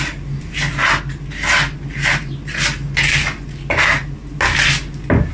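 A plastic card scraping around a plastic mixing bowl, working flour and water into bread dough, in repeated short strokes about two a second.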